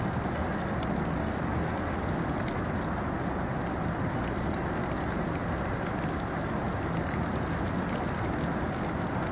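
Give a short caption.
Steady rumble of a small gravel-carrier cargo ship's diesel engine as the ship passes close, under way at an even pace.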